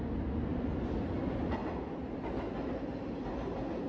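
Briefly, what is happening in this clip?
New York City subway trains running through the station: a train passing on the far track and a 6 train pulling in along the platform, steel wheels rumbling and clacking.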